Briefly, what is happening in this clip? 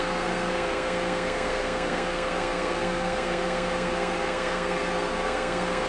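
Steady electrical hum with several unchanging tones over a faint even hiss. No distinct handling sounds stand out.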